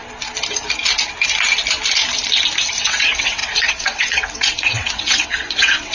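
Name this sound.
frying egg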